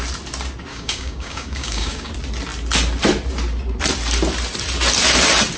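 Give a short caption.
Clear plastic wrap crinkling and tearing as it is pulled off a cardboard box, with scattered taps and knocks of handling.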